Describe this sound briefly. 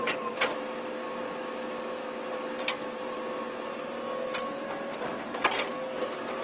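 Hitachi hydraulic excavator running steadily with a constant humming tone as it digs and dumps soil. Irregular sharp clanks and knocks from the bucket and arm come through, several in quick clusters.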